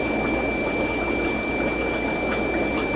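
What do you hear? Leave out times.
Steady bubbling and trickling of water from air-driven aquarium sponge filters, with a thin steady high tone over it.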